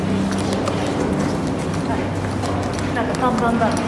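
Footsteps of a person walking on a hard floor in an echoing underground pedestrian tunnel, about two steps a second, over a steady low hum. A voice-like sound wavers up and down near the end.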